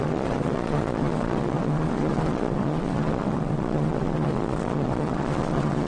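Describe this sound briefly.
Wind noise on the microphone of a camera mounted on the roof of a moving car, over steady road and tyre noise with a constant low drone, the whole turned well down.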